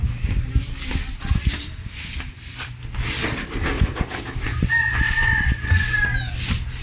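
A rooster crows once, a long held call about four and a half seconds in that sags slightly at the end. Before it, footsteps knock on wooden walkway boards, the sharpest knock about three and a half seconds in.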